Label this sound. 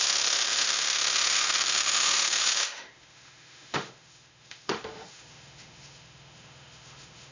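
reciprocating saw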